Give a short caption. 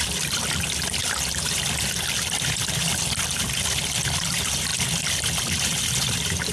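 Steady trickling, burbling water, a continuous murmur dotted with many small splashes.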